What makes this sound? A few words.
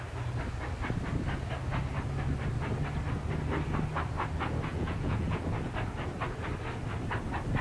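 train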